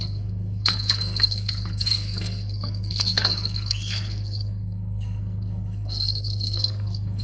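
A kitten batting a string toy hanging by a ball: light taps and clicks with a high, thin jingling that comes and goes in short spells, over a steady low hum.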